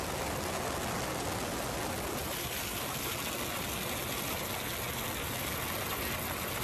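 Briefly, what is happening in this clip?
A 1940 Waco UPF-7 biplane's Continental W-670 seven-cylinder radial engine and propeller run steadily in flight, heard from the open cockpit with loud rushing wind.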